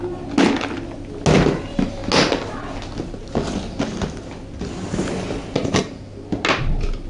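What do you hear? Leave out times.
Shelled nuts poured from a plastic bag into a plastic storage tub.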